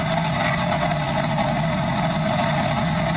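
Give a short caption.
Steady drone of an airliner in flight, heard from inside the passenger cabin: jet engine and airflow noise.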